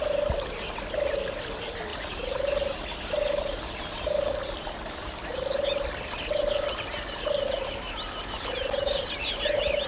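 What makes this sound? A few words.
frog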